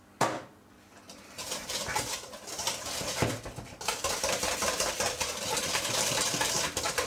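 Wire whisk beating an egg into creamed butter and sugar in a mixing bowl. One knock about half a second in, then fast, steady rattling and scraping of the wires against the bowl that starts about one and a half seconds in and runs on without a break.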